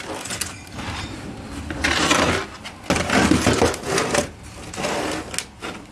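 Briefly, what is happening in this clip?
Plastic laptop casing being handled: scattered sharp clicks, knocks and rubbing as the Lenovo B575e's chassis is turned over and its lid and palm rest are moved on a wooden bench.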